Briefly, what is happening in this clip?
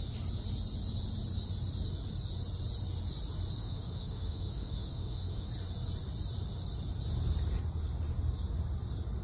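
Steady high-pitched chorus of insects chirring in summer trees, unbroken throughout, over a low steady rumble.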